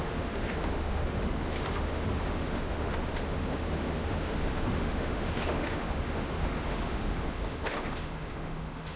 岐頭碼頭, Baisha Township - In the dock
In the dock, Waves and tides
Zoom H6 + Rode NT4